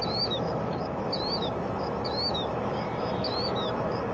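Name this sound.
diesel locomotive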